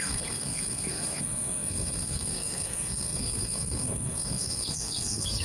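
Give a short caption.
Chorus of insects.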